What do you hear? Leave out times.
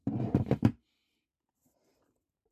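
Handling noise of hand tools on a wooden workboard.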